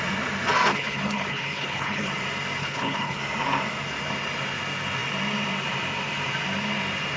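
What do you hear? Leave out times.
Filament 3D printer mid-print: its stepper motors sing in short, changing tones as the print head moves, over a steady mechanical hum.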